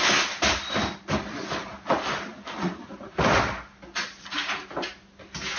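Cardboard shoebox and tissue paper being handled, closed and set aside: a string of rustles and light knocks, with one louder knock about three seconds in.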